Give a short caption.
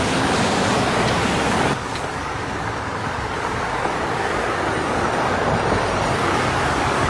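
Cars driving slowly on an icy, snow-covered road: engines running under a steady hiss of road noise.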